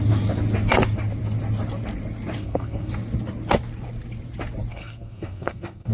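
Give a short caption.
A cleaver chopping goat meat on a plastic cutting board: sharp, irregular chops, about nine of them, some in quick pairs.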